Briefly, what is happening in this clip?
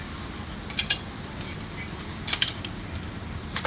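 Sharp clicks and knocks of a laser printer's fuser assembly, metal frame and plastic parts, as it is handled and pushed into its slot in an HP LaserJet P3015, coming in small clusters of two or three, over a steady low hum.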